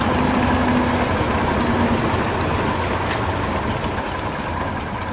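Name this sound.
aircraft engine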